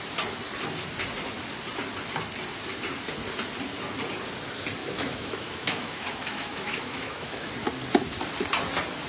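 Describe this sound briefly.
Steady rain falling on pavement and a roof, an even hiss with scattered sharp ticks of drops.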